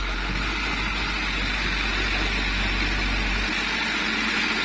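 Light dump truck's diesel engine revving hard under load as it tries to climb a slippery dirt slope and fails to make headway. The revs drop back about three and a half seconds in.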